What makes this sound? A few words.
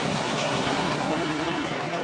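car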